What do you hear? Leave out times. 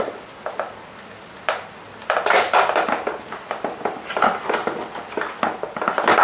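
A mouse jumping and scrabbling inside a clear five-litre plastic bottle trap. Its claws and body scratch and knock against the plastic in irregular bursts, with short pauses between.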